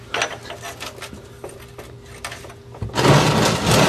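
Scattered metallic clicks and taps of a wrench turning the oil-pan drain plug on a 1955 Chevy truck. About three seconds in, a loud rushing noise starts and covers everything else.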